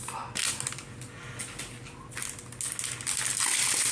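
Foil wrapper of a Pokémon card booster pack crinkling as it is handled, with denser, louder crackling in the last second.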